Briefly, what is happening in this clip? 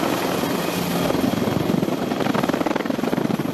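V-22 Osprey tiltrotor's rotor and turboshaft engine noise as it lifts off the flight deck and flies away, loud and rumbling.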